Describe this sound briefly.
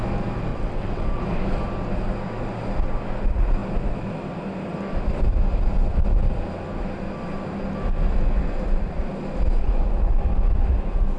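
Beechcraft King Air twin turboprop engines running as the plane rolls along the runway, with strong gusty wind buffeting the microphone in uneven low rumbles.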